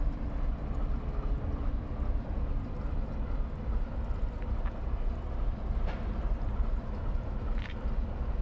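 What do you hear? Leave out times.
ChME3T shunting diesel locomotive's six-cylinder diesel engine running at low revs as it hauls a freight train slowly and comes to a stop.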